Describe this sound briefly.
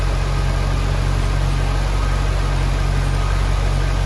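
Jaguar XKR's supercharged 4.0-litre V8 idling steadily.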